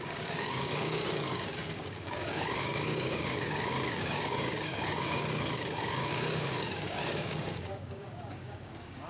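A belt-driven sewing machine powered by a small Umbrella electric motor, running in stretches with its pitch rising and falling several times as it speeds up and slows down. It dies away about eight seconds in.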